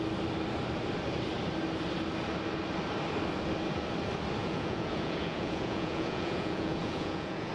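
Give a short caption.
Airbus A380-861's four Engine Alliance GP7200 turbofans running at taxi power: a steady jet rumble with a constant low whine.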